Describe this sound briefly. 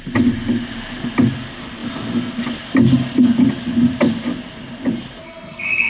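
Ice hockey scramble at the goal: a run of sharp knocks and clacks from sticks, puck and skates hitting around the goal cage.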